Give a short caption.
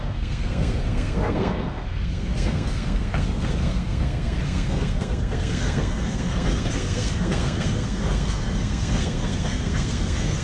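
A passenger train rolling along the track, heard from an open-sided railcar: a steady low rumble with wheels clicking over rail joints.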